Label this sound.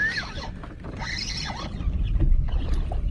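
boat hull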